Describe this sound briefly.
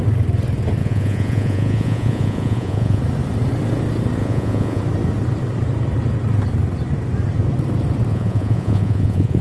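Motorcycle engine running as it is ridden along a street.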